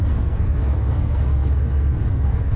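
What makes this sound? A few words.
ship engine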